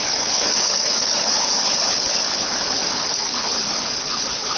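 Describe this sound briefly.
Electric toy trains running on three-rail tinplate track: a steady high whirring of motors and wheels, with a fast, fine clicking throughout.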